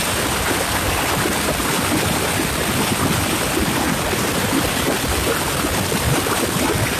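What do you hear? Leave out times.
Steady rushing wind noise on the microphone while travelling along a paved road.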